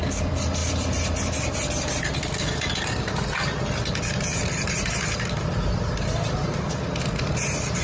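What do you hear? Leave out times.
Aerosol spray-paint cans hissing in repeated short bursts, with sharp metal clinks now and then as cans are picked up and set back in the racks.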